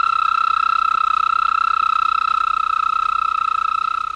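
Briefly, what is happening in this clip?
A male toad calling with its throat sac inflated.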